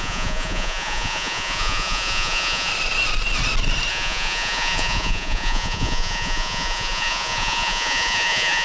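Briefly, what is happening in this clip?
Electric RC crawler truck's brushless motor and geartrain whining, the pitch wavering with throttle as it crawls over brush.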